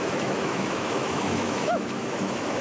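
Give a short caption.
Shallow rocky river rushing over boulders: a steady, even noise of running water.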